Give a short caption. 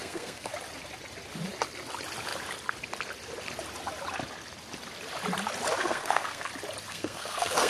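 Small waves lapping and sloshing faintly against shoreline rocks in irregular swells.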